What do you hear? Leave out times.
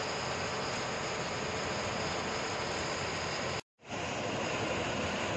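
Steady engine and road noise of a truck driving, heard from inside its cab.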